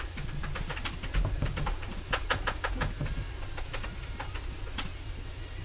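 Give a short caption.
Dry-erase marker on a whiteboard.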